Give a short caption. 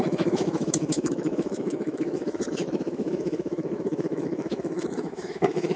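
Bear cubs humming while they suck, a steady fast-pulsing buzz with only brief breaks: the contented suckling hum of young bears.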